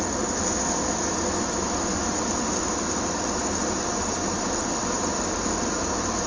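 Eggs frying in a hot pan of sautéed onion and tomato: a steady, even sizzle.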